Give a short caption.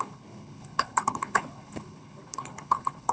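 Typing on a computer keyboard: quiet, sharp key clicks coming in uneven little runs.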